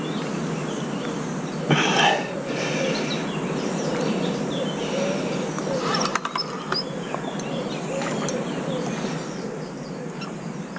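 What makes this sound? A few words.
birdsong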